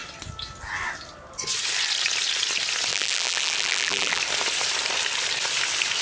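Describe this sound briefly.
Fish pieces frying in hot mustard oil in a metal kadai.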